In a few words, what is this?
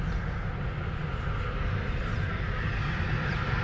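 outdoor rumble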